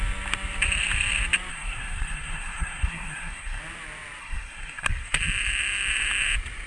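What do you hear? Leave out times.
Wind rumbling on the microphone.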